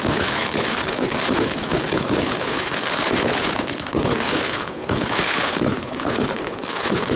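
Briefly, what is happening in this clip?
Fireworks going off close by in rapid succession.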